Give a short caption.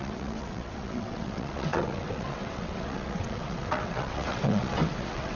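Small fishing boat's engine running steadily over the sea, with a few short, sharp sounds over it.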